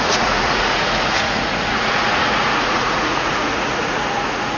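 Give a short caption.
Mercedes-Benz convertible's power soft top closing: the roof mechanism runs steadily as the fabric top rises over the cabin.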